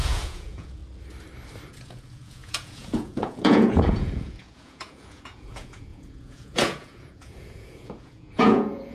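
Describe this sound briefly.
Stored camping gear and household clutter being lifted, shifted and put down by hand: irregular knocks and thuds with handling rustles.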